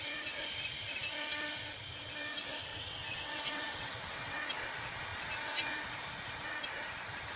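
CNC router spindle running at speed with a steady high whine while a small end mill cuts relief carving into a wooden door panel, with the hiss of the cut.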